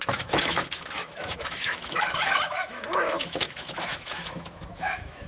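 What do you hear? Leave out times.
Two cats fighting.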